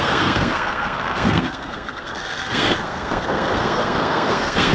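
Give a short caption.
Onboard sound of a Bixler 3 model plane in flight.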